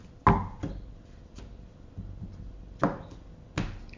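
A deck of oracle cards handled and shuffled by hand: a few sharp taps and slaps of the cards, the loudest about half a second in, then two more near three seconds and just before the end.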